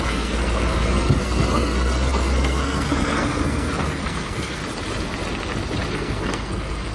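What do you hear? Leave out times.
Scania V8 650 hp log truck, loaded with logs, driving past.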